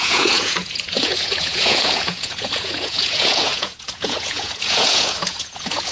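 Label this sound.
bucket bailing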